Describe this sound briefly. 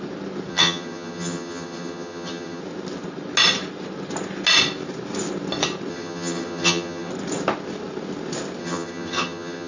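Metal fork clinking and scraping against a ceramic plate while stirring a thick oat and peanut-butter mixture.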